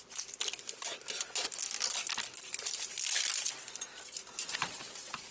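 Plastic wrap on a mini figure canister being torn along its tear strip and crinkled by hand, with many small crackles, a longer rip a little past halfway and a sharp click near the end.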